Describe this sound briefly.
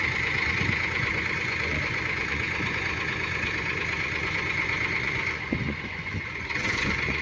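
Eicher 480 tractor's diesel engine running steadily with a constant high whine while its hydraulic tipping trolley dumps a load of soil.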